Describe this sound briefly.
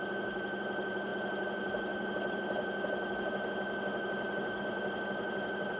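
Brother Innov-is NV1300 computerised sewing machine stitching a one-step automatic buttonhole at steady speed, its motor whining at a constant pitch.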